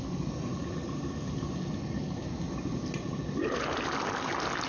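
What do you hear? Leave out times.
Pot of green beans, potatoes and ham hock boiling, its bubbling louder at times as the glass lid is handled and lifted.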